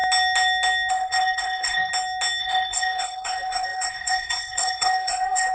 Sound effects > Other
Glass applause 11
A series of me recording multiple takes in a medium sized bedroom to fake a crowd. Clapping/talking and more original applause types, at different positions in the room. This glass applause series was done with different glasses and coffee spoons. With hindsight, I should have done some with water in them... Recorded with a Rode NT5 XY pair (next to the wall) and a Tascam FR-AV2. Kind of cringe by itself and unprocessed. But with multiple takes mixed it can fake a crowd. You will find most of the takes in the pack.